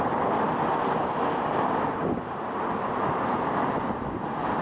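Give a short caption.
Steady rush of wind on a bike-mounted camera's microphone mixed with the noise of car traffic passing through the intersection.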